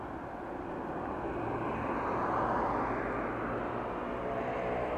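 A vehicle driving past on the road: tyre and engine noise swelling to a peak about halfway through and then fading away.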